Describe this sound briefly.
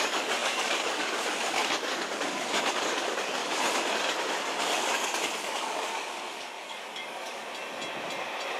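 Freight train cars rolling past at speed, their steel wheels clacking over the rail joints.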